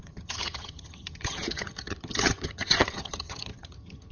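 Wrapper of a trading-card pack being torn open by hand: a run of crinkling and tearing sounds in quick bursts from about half a second in until shortly before the end.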